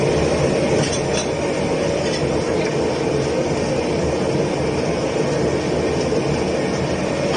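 Steady noise of a gas wok burner running under a wok of boiling water. A few light metal clinks of utensils against the wok and bowl come in now and then.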